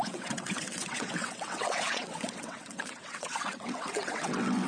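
Sea water splashing and lapping against the side of a small outrigger boat as a net fish trap is hauled up beside it, with scattered irregular knocks and one louder burst about two seconds in.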